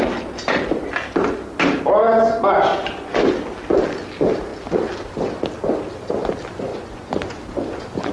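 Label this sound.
footsteps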